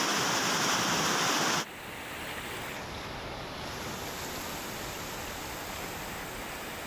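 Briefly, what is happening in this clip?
Whitewater river rapids rushing loudly and steadily.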